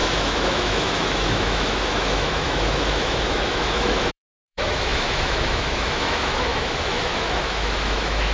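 Steady rush of water and wind past the hull and deck of a moving passenger motor ship, with a heavy low rumble underneath. It drops out abruptly for a moment about four and a half seconds in, then carries on the same.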